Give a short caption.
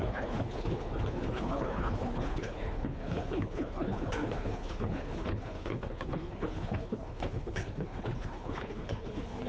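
A crowd of passengers walking and chatting as they board a ferry, with many footfalls on the deck and stairs. Underneath is the steady low hum of the moored ferry's engines.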